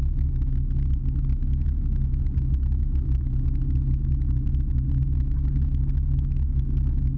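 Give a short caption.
Bowrider boat's V8 engine running steadily at low speed, a constant low rumble.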